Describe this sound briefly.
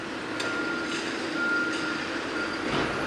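Construction-site machinery running with a steady hum and occasional metal clanks.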